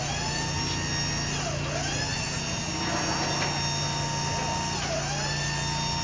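A steady electric motor whine with many overtones, its pitch dipping sharply and climbing back about four times.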